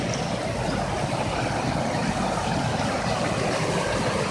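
Mountain stream rushing over a small concrete weir: a steady rush of water that grows slightly louder.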